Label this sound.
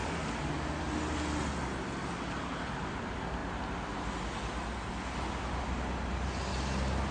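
traffic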